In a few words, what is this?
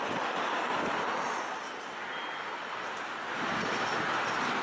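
traffic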